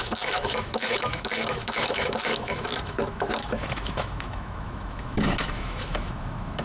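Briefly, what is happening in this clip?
Socket ratchet clicking rapidly on rusted nuts and bolts of a steel radiator bracket.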